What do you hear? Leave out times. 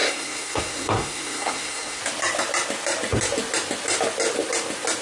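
Diced zucchini and cod sizzling in a frying pan as beaten egg is poured in from a glass bowl.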